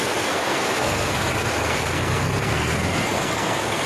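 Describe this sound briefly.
Brahmaputra floodwater rushing over a road in a fast, foaming current: a steady rushing of water.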